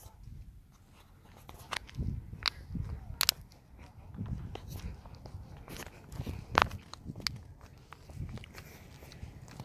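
Footsteps of someone walking on an asphalt road, soft irregular thuds about once a second, with a few sharp clicks among them, the loudest about six and a half seconds in.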